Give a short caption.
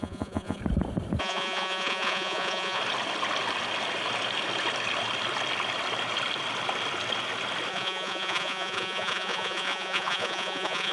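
Small mountain stream trickling steadily over rocks.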